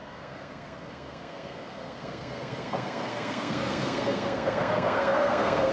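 Class 156 diesel multiple unit arriving at a station platform and passing close by, its running noise growing louder as it nears. A steady whine builds from about three and a half seconds in.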